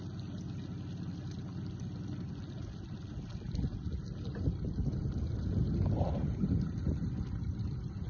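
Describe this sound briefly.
Low, steady rumble of an idling boat motor.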